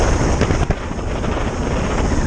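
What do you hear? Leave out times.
Suzuki DR650's single-cylinder engine running under way, mixed with wind buffeting the helmet-mounted microphone.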